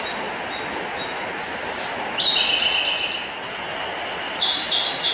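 Male Siberian blue robin singing: a row of soft, high introductory notes leading into a loud, rapid trilled phrase about two and a half seconds in, then soft notes again and a second loud phrase near the end. A steady rushing noise runs underneath.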